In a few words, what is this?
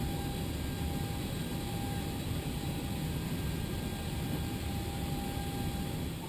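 aircraft cockpit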